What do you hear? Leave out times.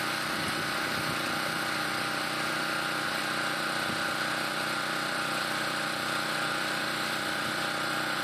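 An engine running steadily on a concrete pour site.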